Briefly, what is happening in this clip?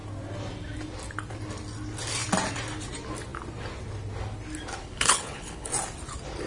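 Close-up eating: chewing with several sharp, loud crunches as pieces of fried papad are bitten off.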